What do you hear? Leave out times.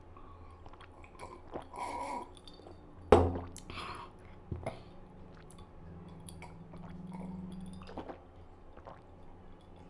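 A man sips and swallows juice from a glass to ease a chilli-burnt mouth.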